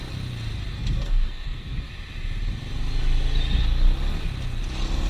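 Motorbike engines running in slow, heavy traffic, with an engine speeding up a little past the middle.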